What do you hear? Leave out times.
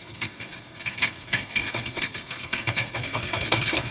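A wire whisk beating water in a stainless steel bowl to dissolve yellow food colouring powder: a fast clinking rattle of the wires against the metal bowl with sloshing.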